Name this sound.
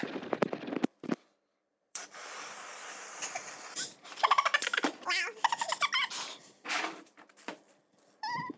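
whipped cream can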